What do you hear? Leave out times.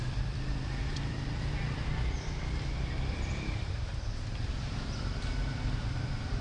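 Steady low rumble of road traffic, with a faint whine that slowly rises and falls as a vehicle passes.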